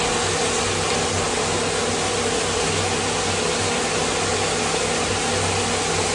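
Steady electric hum with an even hiss, from a running kitchen appliance's motor or fan.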